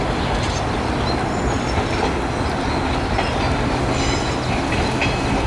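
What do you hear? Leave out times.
JR 105 series electric train approaching slowly: a steady low rumble of wheels and traction motors, with occasional clicks from the wheels on the rails.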